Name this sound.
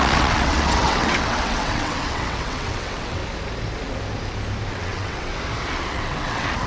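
car engine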